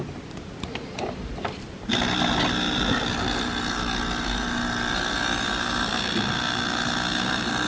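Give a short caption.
Handling clicks and knocks on a small plastic ornament.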